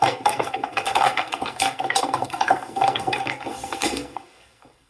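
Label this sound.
spoon stirring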